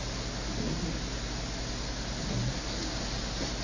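Steady hiss and low hum of room tone picked up through the microphone, with no speech.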